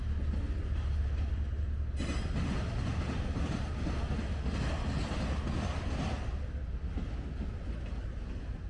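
CSX freight train's autorack cars rolling past on the rails, a steady low rumble of wheels and cars.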